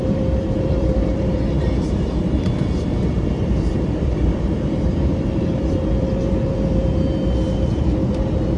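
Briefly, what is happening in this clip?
Cabin noise in an Airbus A321neo descending on approach: a steady rumble of airflow and the CFM LEAP-1A turbofan engines, with an even droning tone running through it.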